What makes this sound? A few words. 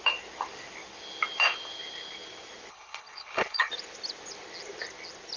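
spatula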